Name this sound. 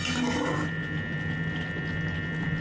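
spatula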